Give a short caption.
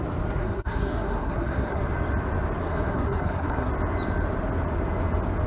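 Steady low hum of urban background noise.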